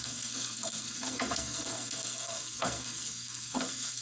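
Chopped garlic and onion sizzling in hot oil in a frying pan, with a wooden spatula scraping and tapping against the pan as they are stirred. One tap about two and a half seconds in is louder than the rest.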